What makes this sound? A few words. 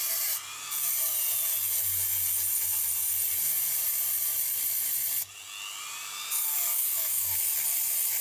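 rotary tool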